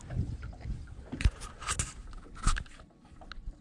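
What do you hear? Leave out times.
Close handling noise as a bass is held by the lip and unhooked by hand: scrapes, rustles and a few sharp knocks.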